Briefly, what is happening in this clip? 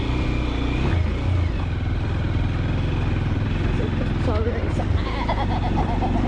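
Motorcycle engine running steadily, heard from the rider's seat while riding a rough dirt and stone track.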